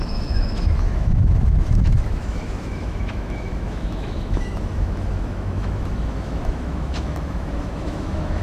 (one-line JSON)
{"title": "Perchel Sur, Málaga, Málaga, Espanja - Asking the way, walking around", "date": "2007-12-23 17:01:00", "description": "Walking to the bus station in a peaceful area.", "latitude": "36.71", "longitude": "-4.43", "altitude": "11", "timezone": "Europe/Madrid"}